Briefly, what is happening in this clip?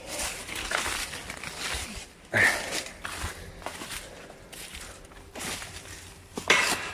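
Footsteps scuffing through leaf litter and undergrowth, with irregular rustling of clothing and plants against the phone's microphone and a couple of louder scrapes.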